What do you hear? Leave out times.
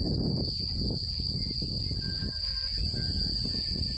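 Outdoor ambience: an uneven low wind rumble on the microphone, with a steady high-pitched insect drone from the grassy field.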